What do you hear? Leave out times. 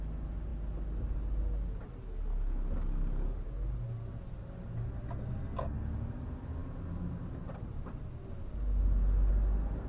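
SOR CN10.5 bus driving on the road, its diesel engine and driveline running steadily.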